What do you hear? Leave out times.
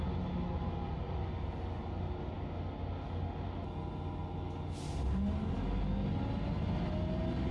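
Irisbus Cityclass CNG city bus heard from inside the passenger cabin, its compressed-natural-gas engine running and rising and falling in pitch as the bus accelerates and changes gear.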